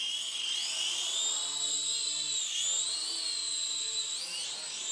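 SAN HUAN SH5W toy quadcopter's motors and propellers whining in flight, the high pitch rising and dipping as the throttle changes.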